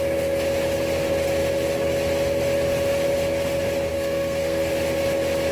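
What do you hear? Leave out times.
Wood chipper's engine running loud and steady at constant speed, with an even hum and no change in load.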